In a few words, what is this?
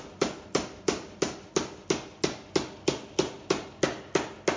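hammer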